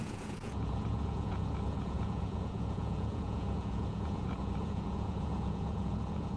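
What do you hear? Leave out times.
Drag-race engines idling steadily at the starting line, chiefly the nitrous small-block Ford V8 in a Fox-body Mustang.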